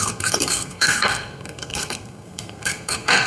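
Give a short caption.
Metal spoon stirring beaten eggs and chicken broth in a ttukbaegi earthenware bowl: irregular clinks and scrapes of the spoon against the bowl.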